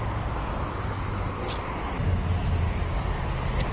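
Outdoor urban ambience: a steady rumble of road traffic, swelling slightly a couple of seconds in, with a few faint clicks.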